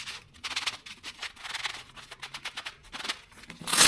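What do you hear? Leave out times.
Hands and a small sponge rubbing lotion into a leather boxing glove: a run of short scuffing strokes.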